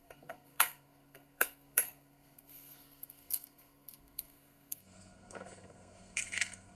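Sharp clicks of eggshells cracking and knocking together while egg yolks are separated from the whites, three loud ones about a half to one and a half seconds in and a short cluster near the end, over a faint steady hum.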